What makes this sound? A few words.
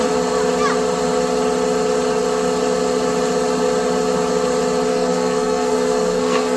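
skid steer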